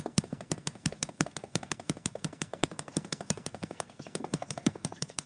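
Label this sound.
clicking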